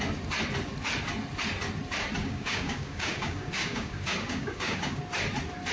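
Double-lane paper burger box making machine running at production speed: a regular clatter of short, sharp strokes about twice a second over a steady mechanical rumble.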